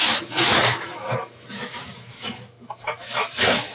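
Rummaging in a shopping bag: several short bursts of rustling and rubbing as items are handled.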